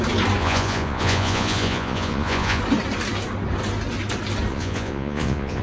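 Paper rustling and crinkling in quick, irregular bursts as a sandwich is wrapped, over a steady low hum.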